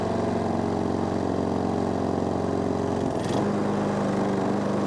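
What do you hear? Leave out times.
Tecumseh engine of a small MTD rotary push mower running steadily under way across the lawn.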